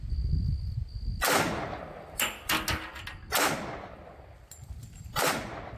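A 1911 pistol firing .45 ACP 230-grain ball ammunition: three slow, aimed shots about two seconds apart, each with a short echoing tail. A few faint sharp clicks follow the first shot.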